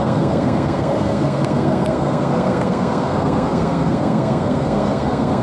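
Steady low rumble and hum of the cruise ship Sea Princess passing close by under way.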